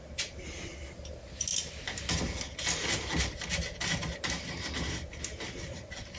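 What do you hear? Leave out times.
Scraping, rubbing and small clicks of hands and metal hardware as the nuts holding a pinball machine's dot-matrix display panel in its backbox are loosened by hand.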